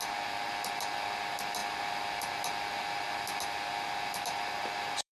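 Computer mouse button clicking repeatedly and unevenly, one press for each short marker stroke, over a faint steady hiss and hum. The sound cuts off to dead silence about five seconds in.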